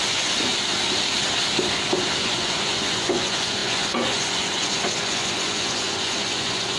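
Sliced onions and ginger-garlic paste sizzling in hot oil in a metal kadai while a wooden spatula stirs them. The spatula knocks and scrapes against the pan every second or so.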